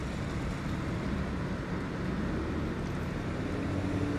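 Steady street ambience with a low, even hum of vehicle traffic.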